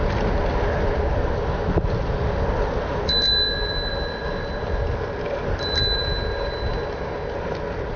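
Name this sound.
bicycle bell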